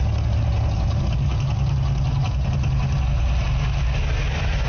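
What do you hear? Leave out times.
Mirage Volcano eruption show: a loud, deep, steady rumble.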